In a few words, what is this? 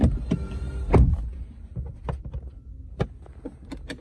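power window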